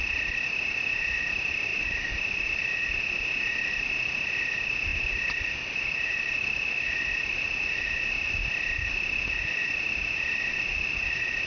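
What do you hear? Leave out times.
Crickets chirping: one steady continuous high trill.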